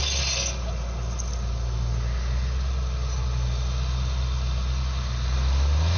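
Distant New Holland TM175 tractor's diesel engine running under load while it pulls a cultivator, heard as a steady low drone. Its note shifts about five and a half seconds in as the tractor turns at the end of the field.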